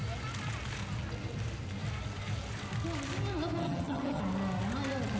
Cianjhen, Kaohsiung - Outside the shopping plaza